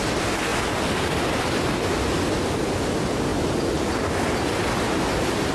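Ocean waves breaking and washing ashore: a steady rushing surf, with one wave breaking louder about half a second in.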